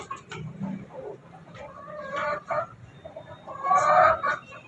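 Chickens clucking in short calls while they peck at scattered feed, with a burst of calls about two seconds in and another about four seconds in.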